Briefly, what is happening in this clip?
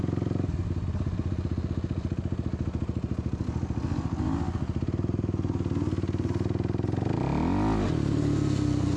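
Suzuki LTR 450 quad's single-cylinder four-stroke engine running steadily at cruising revs, briefly revving up a couple of times.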